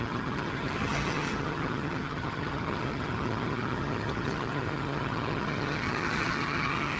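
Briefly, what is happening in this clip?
Motorcycle riding at a steady cruising speed, a steady engine drone mixed with road and wind noise.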